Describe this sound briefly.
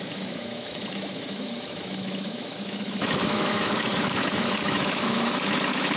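Small tiller-steered outboard motor running steadily with a fast pulsing beat.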